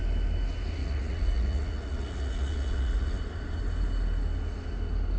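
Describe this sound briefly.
BNSF diesel freight locomotives and rolling railcars passing close by: a steady heavy rumble with a faint whine, broken by a few brief sharp clicks.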